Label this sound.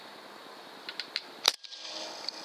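air rifle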